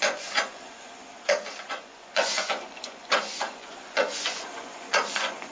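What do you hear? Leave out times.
Treadle sewing machine being pedalled, running on a belt of 3/16-inch nylon clothesline.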